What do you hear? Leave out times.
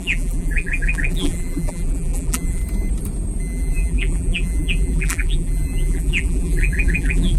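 Birds chirping: repeated quick bursts of about four short high notes, with single chirps in between, over the steady low rumble of a vehicle driving.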